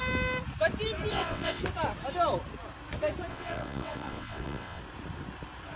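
A car horn gives one short toot right at the start, then people's voices call out over a steady low background rumble.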